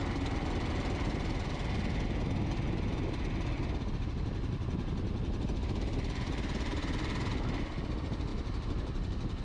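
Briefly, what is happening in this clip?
Kawasaki KLR 650's single-cylinder four-stroke engine running as the bike is ridden, under a steady, heavy rush of wind and road noise.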